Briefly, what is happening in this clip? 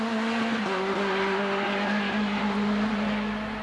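Rally cars passing at full throttle on a tarmac special stage, engine pitch climbing and dropping as they change gear.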